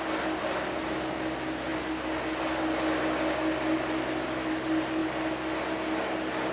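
Eight-seat detachable gondola lift running at its station: a steady mechanical hum with a held tone, from the haul rope turning over the sheave rollers.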